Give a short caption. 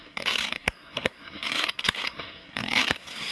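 Celtic Fireworks 'The Tardis' 126-shot single-ignition firework cake in its finale, firing rapid shots with bangs and crackling star bursts.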